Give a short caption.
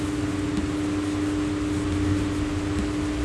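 Steady room hum and hiss, like a running fan.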